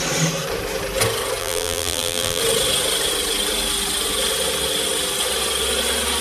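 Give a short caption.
Old metal lathe running under power, a cutting tool turning a small metal workpiece.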